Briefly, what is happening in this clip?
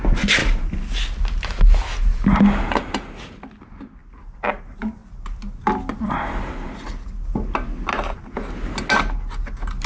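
Hands fitting a plastic CRF50 seat and fender kit with metal bolts: scattered clicks, rattles and plastic scraping.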